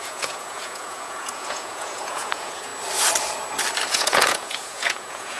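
Hands handling an open coil-bound paper planner: a brief paper rustle a little past halfway, then one sharp knock just after, the loudest sound in an otherwise quiet stretch.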